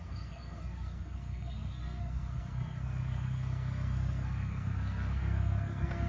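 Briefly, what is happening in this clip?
A low rumble that grows steadily louder.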